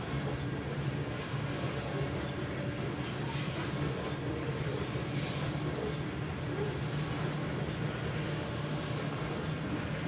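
Loaded coal cars of a freight train rolling past: a steady rumble of steel wheels on the rails with a low hum and a few faint clicks.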